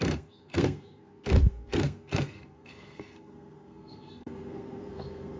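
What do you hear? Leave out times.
Power drill with a screwdriver bit backing out the rusty screws of a speaker's driver rings, running in repeated short spurts.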